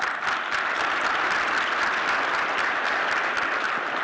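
Audience applauding steadily, a dense patter of many hands clapping.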